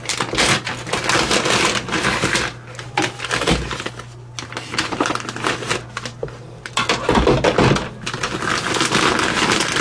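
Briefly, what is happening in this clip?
Plastic packaging bags and foam inserts crinkling and rustling as they are handled and pulled out of the packed unit, in irregular spells with several short pauses.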